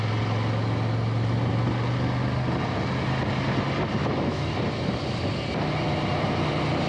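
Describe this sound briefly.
Ducati Scrambler's air-cooled L-twin engine running under way.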